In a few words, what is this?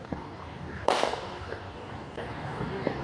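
cricket bat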